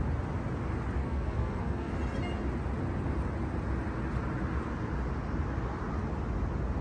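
Steady outdoor background noise, a low rumble with hiss above it, such as city traffic and open-air ambience, with no clear single event.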